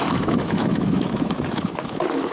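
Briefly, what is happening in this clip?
Rough, rumbling noise of movement over an uneven path, with many sharp clicks and knocks and rattles, picked up close to the microphone.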